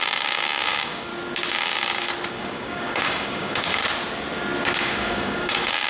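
MIG welder arc crackling on thin steel body panel in six short bursts of stitch welding, the first and last just over a second long and the ones between shorter.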